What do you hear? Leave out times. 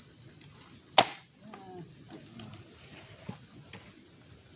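A steady high chorus of crickets chirring, with sharp knocks and taps at irregular intervals standing out as the loudest sounds.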